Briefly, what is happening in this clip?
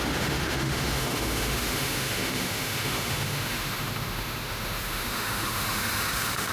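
Model railway trains running on the layout: a steady rumble and whirr of small motors and wheels on track. It swells to its loudest clatter late on as a rake of open wagons passes close by.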